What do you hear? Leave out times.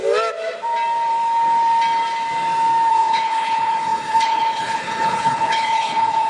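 Steam locomotive whistle: it rises briefly.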